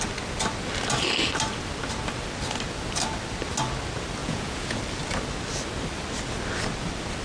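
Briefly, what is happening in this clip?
Light, irregular clicks and taps from a throttle cable and small fittings being handled and seated at a dirt bike's carburetor.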